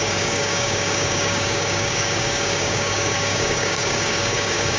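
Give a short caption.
Electric stand mixer running at a steady speed, its motor giving an even hum as the flat beater turns through creamed cake batter in a glass bowl while beaten egg is slowly trickled in.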